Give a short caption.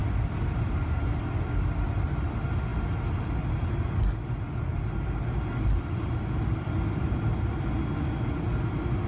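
Boeing 747-400's four engines at takeoff thrust, heard from a cabin seat over the wing.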